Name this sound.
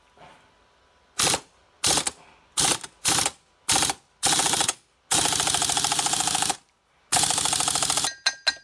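impact wrench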